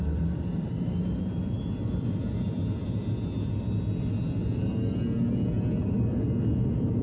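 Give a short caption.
Jet airliner's engines heard from inside the cabin.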